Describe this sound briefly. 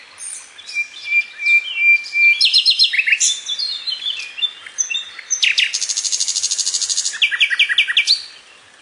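Songbird singing in a series of loud phrases: fast trills of rapidly repeated notes and clear whistles.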